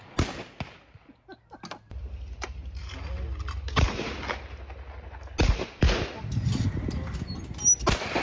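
Shotgun shots fired at clay targets: a series of sharp reports that ring out across the field, two of them in quick succession about five and a half seconds in.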